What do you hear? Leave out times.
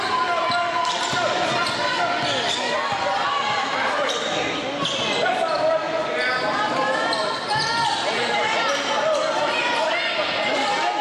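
Basketball dribbled on a hardwood gym floor, with sneakers squeaking and players and spectators calling out, echoing in the hall.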